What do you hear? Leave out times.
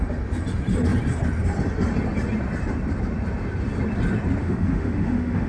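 Passenger coaches of an Indian Railways express train passing at speed.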